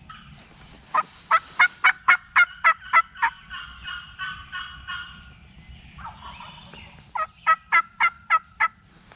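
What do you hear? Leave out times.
Wild turkey gobbler gobbling: two loud rapid rattling gobbles.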